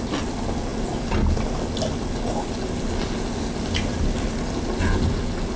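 Ramen broth simmering in a shallow pan on a portable gas burner, with chopsticks clicking against the pan now and then and a duller knock about a second in.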